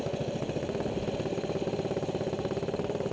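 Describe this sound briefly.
A minibike's small single-cylinder four-stroke engine running steadily under way at cruising speed.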